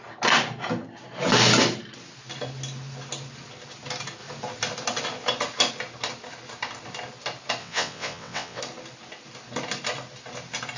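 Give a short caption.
Metal parts and tools being handled on a wooden tabletop while assembling an angle grinder stand: small clinks, clicks and knocks of screws, brackets and the steel frame.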